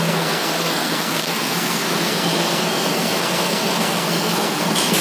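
A steady low mechanical hum with a constant hiss, and a sharp knock about four and a half seconds in.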